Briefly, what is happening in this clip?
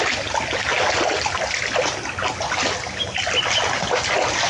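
Shallow muddy water splashing and sloshing irregularly as a person wades and gropes with his hands for catfish. A few short bird chirps come through.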